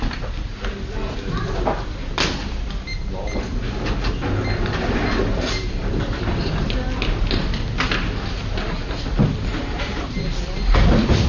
cologne, josef-haubricht hof, stadtbuecherei - cologne, josef-haubricht hof, stadtbuecherei
soundmap: köln/ nrw
zentrale stadtbücherei am josef haubricht hof - eingangshalle - ausleihe
project: social ambiences/ listen to the people - in & outdoor nearfield recordings